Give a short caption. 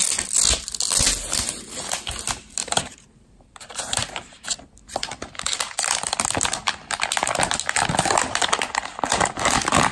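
Clear plastic protective film being peeled off the back of a new Apple iPad, crinkling and crackling in bursts.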